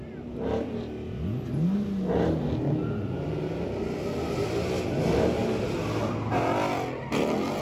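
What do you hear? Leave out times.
Cars doing burnouts and donuts: engines revved hard again and again.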